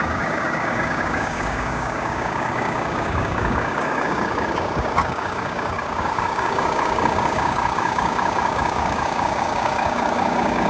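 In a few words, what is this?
truck engine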